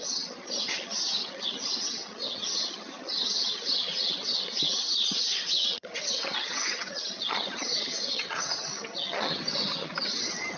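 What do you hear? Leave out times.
Small songbirds chirping busily: quick, repeated bursts of high notes, with a few sharp clicks among them.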